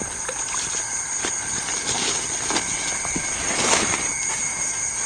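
Footsteps and rustling through tall grass, loudest a little past the middle, over a steady high-pitched chorus of night insects.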